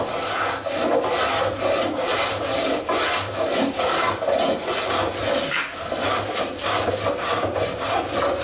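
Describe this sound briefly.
Block plane shaving a beech barley-twist table leg in quick, repeated strokes, each a short scrape of the blade across the wood.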